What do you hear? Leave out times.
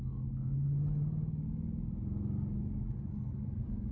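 Exhaust of a 2020 Dodge Challenger R/T's 5.7-litre HEMI V8 with the mid muffler deleted, running steadily as the car drives.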